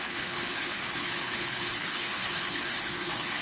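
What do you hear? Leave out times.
Tamarack splicer's vacuum running: a steady rushing noise with a constant hum underneath. It is the suction that holds the splice tape on the vacuum bar.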